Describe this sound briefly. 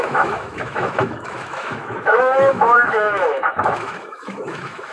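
Voices speaking in three short spells, with quieter gaps between them.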